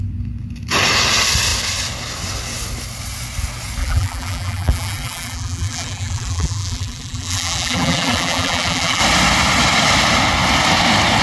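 Lit fuse of a multi-tube ground fountain firework hissing, catching suddenly about half a second in. About seven and a half seconds in, the fountain erupts and the hiss grows louder and fuller as it sprays sparks.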